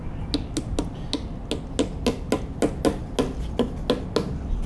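A run of about sixteen sharp wooden taps, about four a second, as a hand taps and presses a wooden bow-tie key into its mortise in a log stump. The taps start about half a second in and stop shortly before the end.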